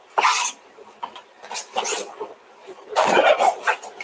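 Rustling and swishing of a judo throwing dummy's cloth jacket being gripped and swung, with bare feet brushing the tatami, during repeated uchi-mata entries. It comes in several short bursts, the longest and fullest a bit after three seconds in.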